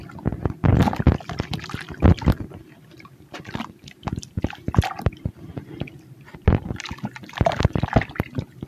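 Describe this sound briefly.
A dry, chalky lump crumbled and crushed by hand over a basin of muddy water: irregular crunching and crackling.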